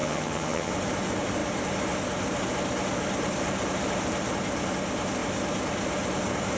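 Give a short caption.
JR Freight diesel locomotive's engine idling at close range: a steady, even drone with a low hum that does not rise or fall.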